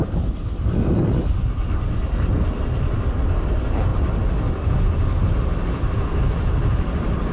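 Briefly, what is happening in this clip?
Motorcycle running at road speed, its engine mixed with wind rumble on the bike-mounted microphone: a steady low rumble throughout.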